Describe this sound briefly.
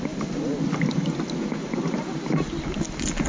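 Scattered clicks and knocks of fishing line, rod and hands against a kayak while a small peacock bass on a topwater lure is drawn in at the surface, over a low rumble.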